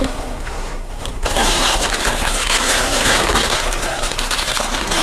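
Clear plastic film crinkling as it is handled, starting about a second in and continuing as a dense, steady crackle, after a few faint clicks of handling.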